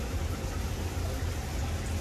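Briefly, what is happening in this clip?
Steady low hum and rumble of a cooler running.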